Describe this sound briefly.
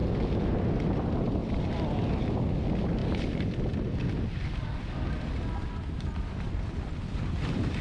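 Wind buffeting the microphone of a pole-held camera while skiing downhill.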